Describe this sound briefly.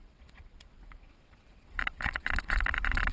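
Cyclocross bike rattling and clattering over rough, rocky singletrack, heard through the handlebar-mounted camera.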